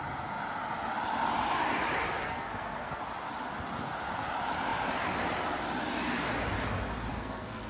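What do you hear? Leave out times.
Road traffic: cars going by.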